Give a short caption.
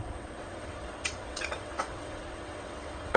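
A metal spoon clinking against kitchenware after spooning spice into a pot.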